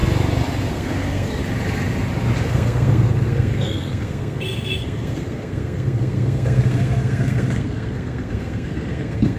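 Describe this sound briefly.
Road traffic passing with a steady rumble.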